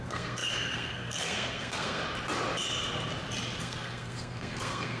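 Badminton rackets hitting a shuttlecock back and forth in a doubles rally: a string of sharp hits, each with a short ringing ping from the strings.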